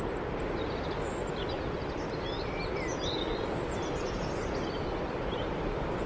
Île Renote, Trégastel, France - Birds and distant Sea [Ile Renote ]
Des oiseaux et la mer entendu depuis l'autre versant de la presqu'île.
Birds and the sea heard from the other side of the peninsula.
April 2019.